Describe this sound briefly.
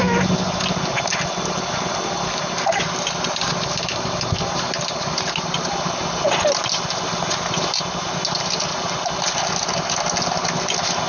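Irregular light clicks and taps, scattered through the whole stretch, over a faint steady hum.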